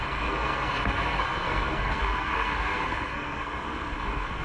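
Steady wind rush and road noise from a moving motorcycle, with a brief click about a second in.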